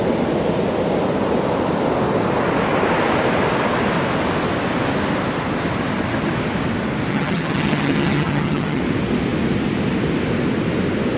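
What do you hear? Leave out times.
Heavy surf breaking on the shore.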